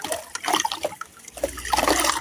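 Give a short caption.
Wet sand blocks crumbled by hand into a basin of water: gritty crunching and crackling as the lumps break, with sand and water splashing, trickling and dripping back into the basin.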